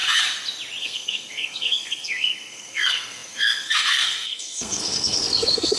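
A parrot calling with harsh squawks, about five of them, with chirping notes in between. Then a pigeon gives a low falling coo while small birds chirp in a run of falling high notes.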